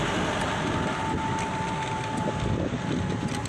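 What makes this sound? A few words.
traffic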